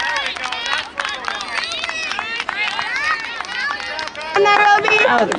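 Many high young voices shouting and calling over each other on a soccer field, one held call at the start. Near the end the sound cuts abruptly to louder, closer voices.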